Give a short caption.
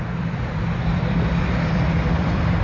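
A steady low mechanical hum over a background rush, slowly growing a little louder.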